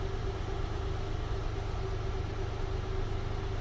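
A 2006 Acura TL's 3.2-litre V6 idling steadily while it warms up.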